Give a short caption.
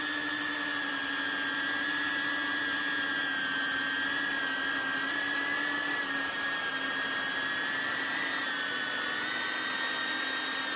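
Camera drone's propellers and motors whining steadily in flight, the pitch dipping and rising a little now and then as it manoeuvres.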